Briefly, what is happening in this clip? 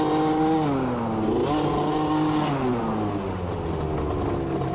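Youth dirt bike engine, heard close up from on the bike, revving up and down as the rider works the throttle and gears along a trail. Its pitch climbs, holds.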